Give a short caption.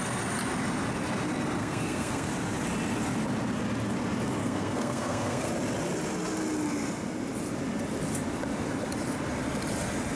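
Steady road traffic noise, with a few sharp taps of a kitchen knife on a wooden cutting board as cooked offal is sliced.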